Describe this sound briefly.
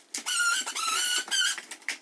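A small animal squeaking in high, warbling calls.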